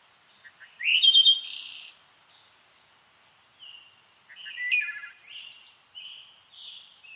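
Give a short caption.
Birds singing.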